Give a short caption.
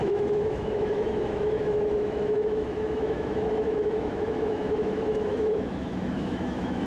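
A BART train running at speed, heard from inside the passenger car: a steady loud rumble of wheels on rail.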